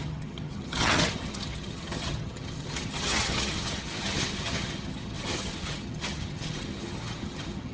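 Thin polyethylene disposable apron torn off its block with a quick, sharp rip about a second in, followed by plastic crinkling and rustling as the apron is shaken open and pulled on over the head.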